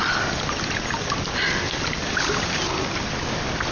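Pond water sloshing and dripping around a person wading through it, with a few small splashes.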